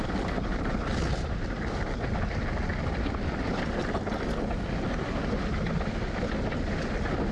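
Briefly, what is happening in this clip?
Steady rush of wind over the microphone of a moving vehicle at speed.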